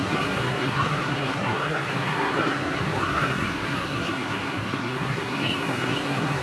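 Steady road traffic noise from motorbikes passing on a wide city road. About half a second in, four short rising chirps come in quick succession, and two brief high beeps follow near the end.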